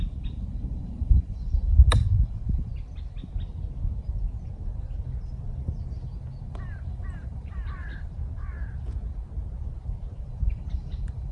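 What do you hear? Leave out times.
Wind rumbling on the microphone.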